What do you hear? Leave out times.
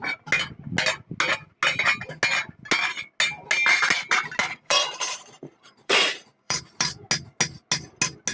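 Hand hammer striking a thin steel sheet on a steel anvil block: a fast, irregular run of sharp metallic clinks and clanks, some ringing briefly, as the sheet is beaten and folded.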